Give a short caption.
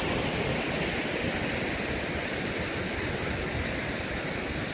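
Whitewater of a small river waterfall rushing steadily through a rock channel and over a weir.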